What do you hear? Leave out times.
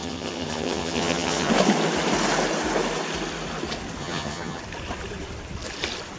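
Sea waves washing against the rocks of a breakwater.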